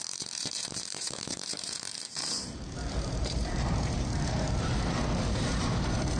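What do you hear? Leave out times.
Semi-automatic gas-shielded arc welding on a steel groove plate: the welding arc crackles and sizzles steadily.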